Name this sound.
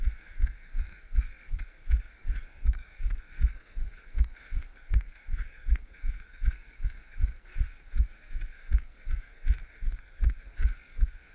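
footsteps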